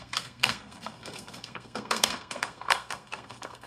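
A paper gift bag and the paper inside it rustling and crinkling as a present is pulled out: a run of irregular sharp crackles.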